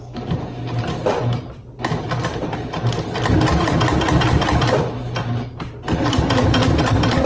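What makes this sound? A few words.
sewing machine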